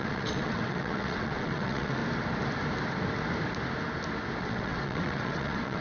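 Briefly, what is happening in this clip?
Steady roar of a working solid-fuel steam boiler house: fire burning in the open firebox over a continuous machinery hum.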